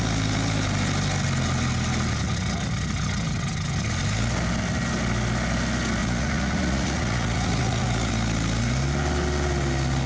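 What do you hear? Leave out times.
Crawler bulldozer's diesel engine running close by, its pitch rising and falling again and again as the revs change.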